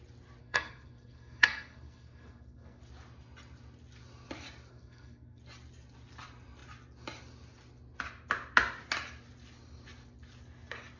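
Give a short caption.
A metal spoon stirring spaghetti with meat sauce and cheese in a bowl.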